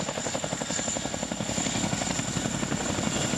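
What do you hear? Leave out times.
Boeing Chinook tandem-rotor helicopters flying low, their rotors giving a rapid, even blade beat over a steady high turbine whine.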